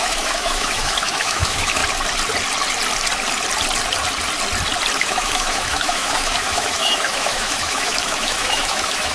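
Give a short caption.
Water of a small canal flowing steadily past concrete sluice pillars, with an even babbling rush.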